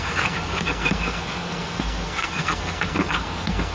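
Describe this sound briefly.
Small axe knocking and splitting thin sticks of wood on a wooden block.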